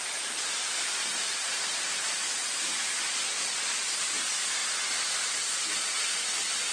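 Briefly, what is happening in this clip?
GWR Manor-class 4-6-0 steam locomotive 'Erlestoke Manor' pulling away with its cylinder drain cocks open.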